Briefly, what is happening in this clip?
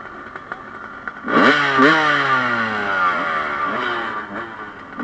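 Dirt bike engine revved in sharp blips.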